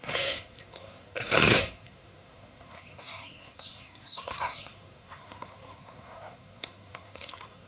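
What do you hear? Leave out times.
A metal spoon stirring and scraping a sticky glue and shaving-cream slime in a small plastic container, with soft irregular clicks and squelches.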